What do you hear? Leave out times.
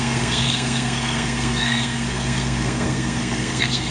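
A 1991 Sampo-Rosenlew 130 combine harvester's diesel engine and threshing gear running steadily under load as it cuts standing barley: a continuous, even mechanical drone.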